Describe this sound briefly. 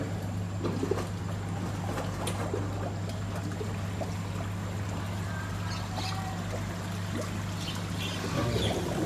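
Koi pond waterfall starting up after its pump is switched on: water splashing and trickling over the stone tiers into the pond.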